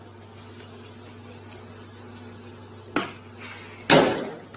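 Outdoor recording with a steady low hum and faint short high chirps, broken about three seconds in by a sharp knock, then a louder noisy thump-and-rattle about a second later.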